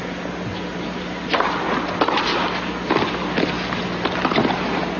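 Tennis rally on an indoor court: a serve about one and a half seconds in, then a string of sharp pops of racket on ball and ball bounces, roughly one every half second.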